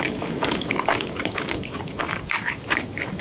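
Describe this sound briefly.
Close-miked chewing and biting of a sugar-crusted apple cinnamon doughnut, with frequent irregular sharp mouth clicks.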